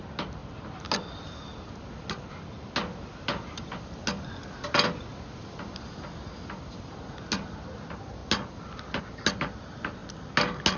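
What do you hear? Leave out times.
A paint stirrer clicking and knocking against the inside of a metal paint can as separated John Deere Yellow paint, oil on top and settled pigment below, is stirred back together.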